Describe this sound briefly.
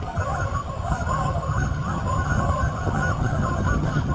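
A flock of geese honking in flight, many calls overlapping without a break.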